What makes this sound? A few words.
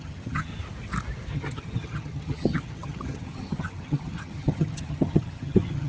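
horse hooves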